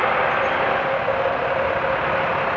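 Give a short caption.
Motorcycle engine running while riding in slow traffic, mixed with road and wind noise, with a faint steady whine.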